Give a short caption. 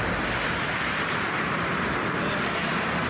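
Steady rushing noise of ice hockey play in a rink hall, with skates scraping on the ice.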